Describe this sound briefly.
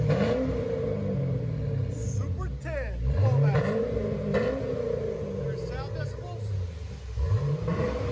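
A 2006 Chevrolet Corvette's 6.0 L LS2 V8 through a true dual exhaust with an H-pipe and Flowmaster Super 10 mufflers, heard at the quad tips.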